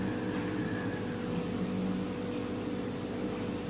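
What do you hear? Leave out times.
Steady low hum with a constant tone, like a running motor or appliance.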